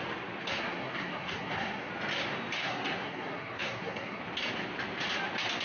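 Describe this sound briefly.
Indoor arcade din: a steady noisy background of game machines with frequent sharp clicks and clacks.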